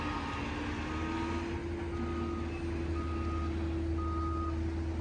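Heavy multi-axle dump truck's diesel engine running steadily, with a reversing alarm beeping about once a second.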